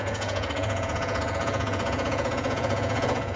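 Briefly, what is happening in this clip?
Centec 2B horizontal milling machine starting up.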